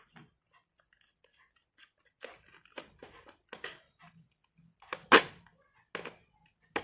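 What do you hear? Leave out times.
Handling noise from taking apart an air-horn compressor motor with screwdrivers: scattered clicks, scrapes and clinks of the metal tools against the motor housing and on a tiled floor.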